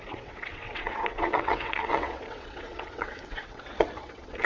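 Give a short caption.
Mountain bike rolling over a dirt and gravel trail: tyres crunching on loose stones, with many small clicks and rattles.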